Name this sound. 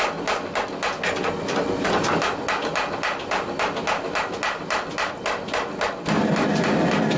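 power hammer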